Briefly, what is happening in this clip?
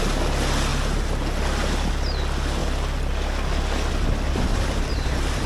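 Inflatable dinghy running over calm water: a steady rush of water and wind on the microphone over a low, even outboard motor hum.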